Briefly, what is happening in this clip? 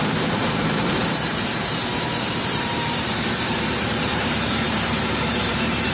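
Large sawmill band saw running steadily and cutting teak: the blade's high, hissing rasp through the wood comes in two long cuts.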